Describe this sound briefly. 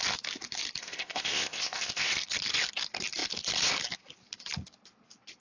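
Trading card pack wrapper crinkling and crackling as it is torn open and handled, in two long stretches with a brief pause between them.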